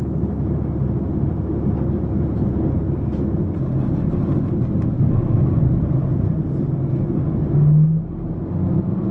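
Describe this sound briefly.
Mitsubishi Fuso PA-MK25FJ city bus running, heard from inside the cabin.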